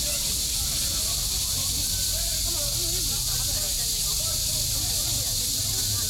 Guānhǎi Boulevard, Bali District, New Taipei City - In large trees
Sound of holiday and People to escape the hot weather, Cicadas, In the shade, Binaural recordings